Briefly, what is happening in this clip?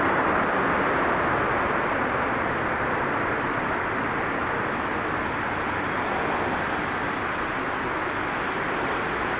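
Airbus A380 jet engines running as the airliner rolls along the runway.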